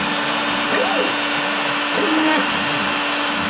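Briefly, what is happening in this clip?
Bosch Colt trim router running steadily at high speed on an OX CNC machine while its 1/32-inch single-flute bit plunges and cuts foam board. The machine's stepper motors whine, rising and falling in pitch, each time the head moves between short cuts.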